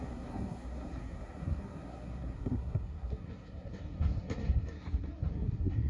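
Electric multiple-unit trains at a station platform: a steady electrical hum at first, then a low rumble with irregular clicks of wheels over rail joints.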